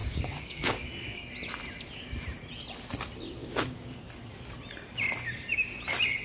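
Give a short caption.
Birds chirping in short runs of quick high notes, with a few faint footfalls through grass between them.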